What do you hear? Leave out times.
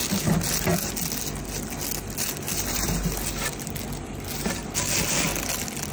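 Clear plastic bags wrapped around 3-inch firework display shells crinkling and rustling in irregular bursts as the shells are handled in their rack.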